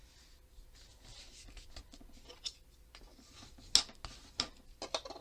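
Thick manila file-folder card rustling and rubbing as it is pressed flat along a fold by hand, with a few light taps and clicks, the sharpest about three and a half seconds in.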